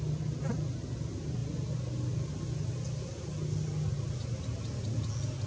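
A steady low rumble, with a single faint click under half a second in.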